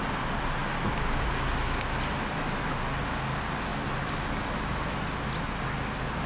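Car engine running steadily at low revs with a low hum and light road noise, heard from inside the cabin as the car reverses slowly into a parking space.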